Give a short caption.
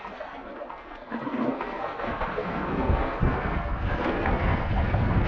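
Rushing whitewater, with loud low rumbling and thumping on the microphone.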